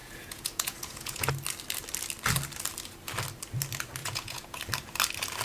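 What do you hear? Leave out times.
Pokémon card booster packs being opened and the cards handled by hand: foil wrappers crinkling and a quick, irregular run of soft clicks and rustles as cards are shuffled and tapped. A faint steady hum runs underneath.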